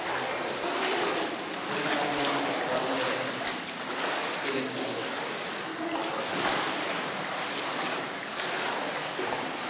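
Several people wading through shallow cave water, splashing and sloshing with each step over a steady watery hiss, with faint voices underneath.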